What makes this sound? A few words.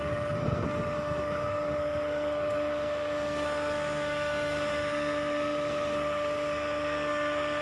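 boat engine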